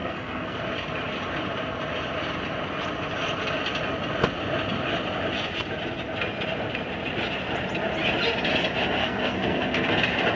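Mitsubishi Fuso dump truck's diesel engine running as the truck drives up and passes, the rumble growing steadily louder. There is one sharp knock about four and a half seconds in.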